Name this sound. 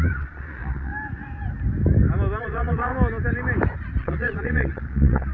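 birds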